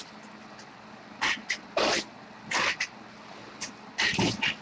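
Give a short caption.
A trading card being handled: a string of short, irregular rustles and scrapes.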